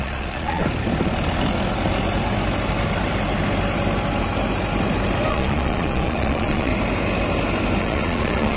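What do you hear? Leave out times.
Farmtrac 6055 tractor's diesel engine running steadily under load as it drives a PTO-powered soil loader, mixed with the loader's conveyor working and earth pouring off it into a trolley.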